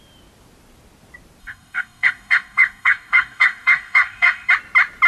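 A long series of turkey yelps, about fourteen evenly spaced two-toned notes at roughly four a second, getting louder as it goes and then stopping.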